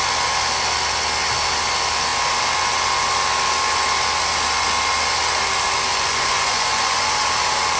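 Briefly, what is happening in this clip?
Home-movie film projector running: a steady whirring motor with a constant hum.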